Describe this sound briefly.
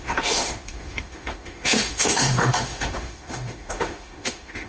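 A person eating noisily: slurping boiled noodles and biting into a raw scallion stalk.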